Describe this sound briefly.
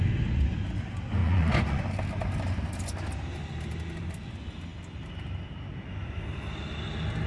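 Inside a car while driving: steady engine and tyre rumble with wind noise through a partly open side window, swelling and easing a few times, with an occasional short knock.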